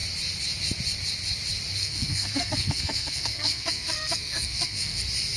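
A steady, high insect chorus of crickets, shrilling with a fast pulse. Over it, a chicken clucks in a run of short, repeated notes from about two to four and a half seconds in.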